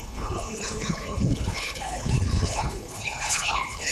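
Children's voices in the background: high chatter and calls of children playing.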